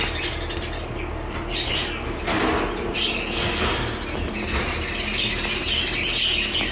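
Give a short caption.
Several small cage finches chirping continuously in overlapping high twitters, with a few sharp clicks scattered through.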